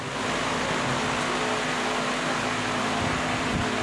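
A steady, fairly loud hiss with a faint low hum under it, starting suddenly as the speech breaks off.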